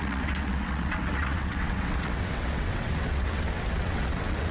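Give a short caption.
Rumble and hiss of a moving truck, heard from inside its covered back.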